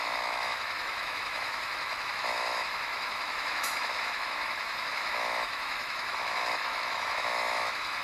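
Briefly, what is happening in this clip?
DEGEN DE1103 shortwave receiver in SSB mode, tuned across the 17 MHz band: steady hiss and static with a faint rapid pulsing, which the uploader takes for a light 'Woodpecker' radar pattern.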